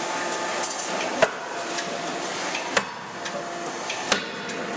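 C92K-63KJ CNC fully hydraulic die forging hammer striking a red-hot gear blank in closed dies: three sharp blows about a second and a half apart, over a steady hum of machinery.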